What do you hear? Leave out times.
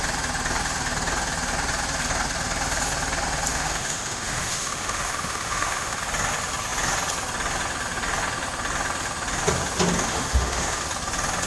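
Farm tractor engine idling steadily.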